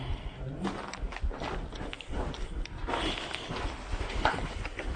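Footsteps on a floor strewn with broken brick and debris, a string of uneven steps starting about half a second in.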